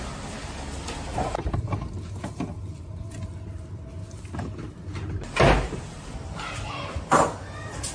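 A refrigerator door is opened and shut, closing with a loud thud about five and a half seconds in. A lighter knock follows a couple of seconds later as a bowl is set down.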